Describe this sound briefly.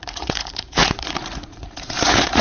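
Clear cellophane wrapper of a trading-card cello pack crinkling and tearing as it is pulled open.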